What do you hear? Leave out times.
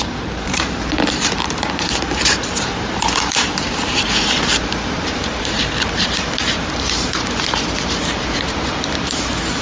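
A sheet of origami paper being folded and creased by hand on a table.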